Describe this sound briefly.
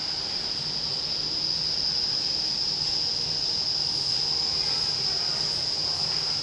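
Indoor vertical wind tunnel running.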